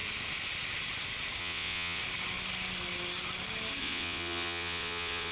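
Boiling mud pot giving off a steady rumbling hiss as it churns and steams.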